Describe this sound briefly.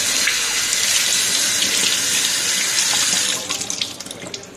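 Kitchen tap running onto a whole raw chicken as it is rinsed by hand in a stainless steel sink, a steady splashing rush of water.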